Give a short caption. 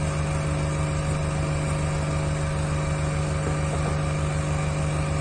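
A steady machine hum with a fast, even flutter low down, unchanging throughout.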